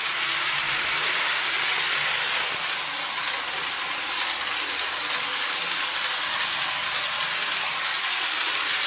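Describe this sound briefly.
KATO E231 series model train running on its track: a steady, unbroken rattling whir of the small wheels and motor.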